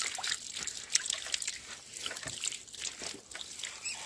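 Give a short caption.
Oil trickling and dripping steadily from a jute sack squeezed in a traditional wooden lever press, falling into a pit and a metal bowl below.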